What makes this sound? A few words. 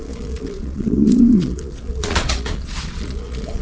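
pigeon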